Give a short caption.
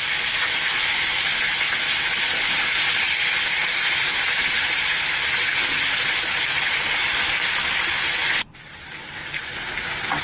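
Sausages and sweetcorn shallow-frying in a pan of oil, a steady sizzling hiss.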